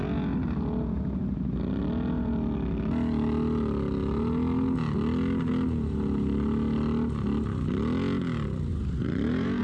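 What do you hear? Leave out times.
ATV engine revving up and down over and over.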